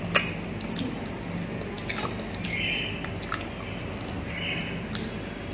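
A person chewing and biting into crisp fried food eaten by hand, with soft crunches and sharp little clicks, the sharpest about half a second in.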